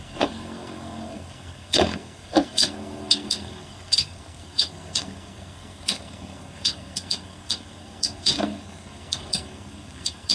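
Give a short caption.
Two metal-wheeled Beyblade spinning tops clashing against each other in a plastic stadium.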